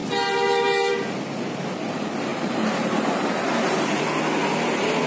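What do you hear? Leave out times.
Heavy highway traffic of trucks and cars: a steady rumble of engines and tyres.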